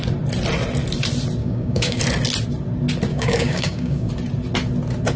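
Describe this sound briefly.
Cardstock being handled: short, irregular rustles, slides and light taps as an embossed paper panel is lifted, lined up and pressed onto a card base on a tabletop.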